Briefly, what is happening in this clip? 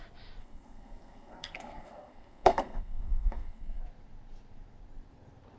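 Short wordless groans from a man who has been shot in the chest.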